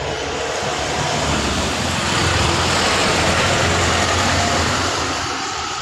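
A road vehicle passing by: its engine and tyre noise swells to a peak midway, then fades away.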